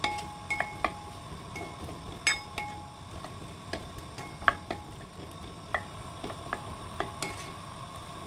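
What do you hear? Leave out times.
Wooden spatula stir-frying cubed radish and beef in a heavy black pot: irregular knocks and scrapes against the pot, some of them ringing briefly, over a faint sizzle of the oil.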